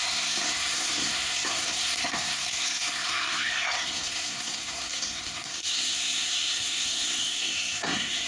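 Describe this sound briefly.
Thin neer dosa batter hitting a hot oiled tawa and sizzling.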